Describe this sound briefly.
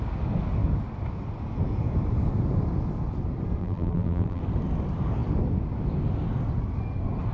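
City street traffic, motorbikes and cars passing, heard from a moving bicycle as a continuous loud rumble of engines and road noise.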